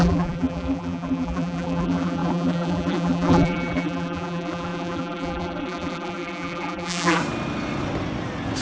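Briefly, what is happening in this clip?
Mack garbage truck running under load while its automated arm lifts and dumps a wheeled cart, with repeated loud bangs of the cart against the hopper and sharp air-brake hisses.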